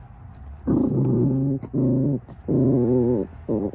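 A small dog growling four times in a row, each growl lasting roughly half a second to a second. The dog is guarding its tennis ball from its owner.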